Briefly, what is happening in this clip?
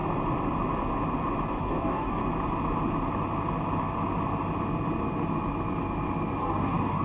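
A vehicle running steadily: a continuous low rumble and noise.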